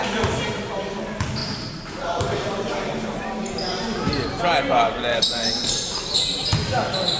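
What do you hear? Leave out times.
Basketball bouncing on a hardwood gym floor during play, repeated thuds echoing in the hall.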